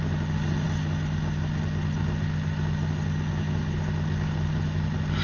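Steady low electrical hum with a faint hiss, the background noise of the recording setup, holding unchanged. A short hiss comes just before the end.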